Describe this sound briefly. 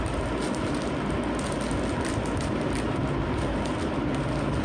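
Clear plastic packaging and its card backing rustling and crinkling as they are handled, in scattered small ticks, over a steady background hum.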